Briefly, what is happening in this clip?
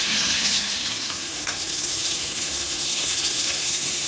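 Boiled small potatoes sizzling in melted butter and oil in a skillet, just sprinkled with lemon juice.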